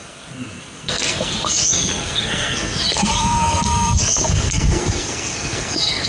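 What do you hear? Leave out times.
Songbirds singing in forest.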